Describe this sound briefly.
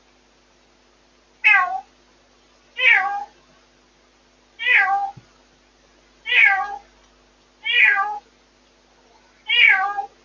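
A cat meowing over and over.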